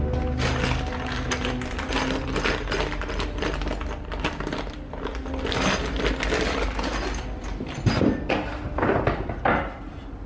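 Clear plastic bag of flat-pack hardware being handled: the plastic crinkles while the metal bolts, screws and wooden dowels inside clink against each other. A dull knock comes near the end.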